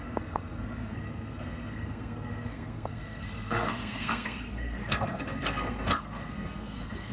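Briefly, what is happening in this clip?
Hitachi crawler excavator's diesel engine running steadily as its bucket digs and scrapes through soil and broken concrete.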